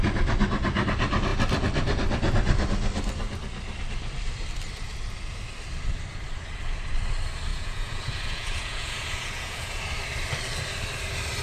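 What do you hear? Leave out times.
Steam train running along the line, with a run of sharp clicks from the wheels over rail joints and a steady rumble.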